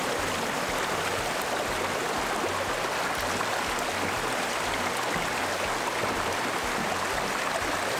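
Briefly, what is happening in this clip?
Shallow river rapids rushing over rocks: a loud, steady rush of fast-moving water.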